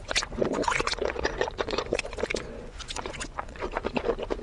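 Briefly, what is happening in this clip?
Close-miked chewing of soft chocolate pudding, played in reverse: a dense, continuous run of wet smacks and sticky mouth clicks.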